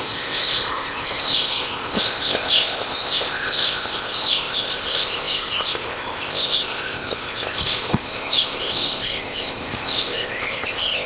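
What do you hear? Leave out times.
Small songbirds chirping.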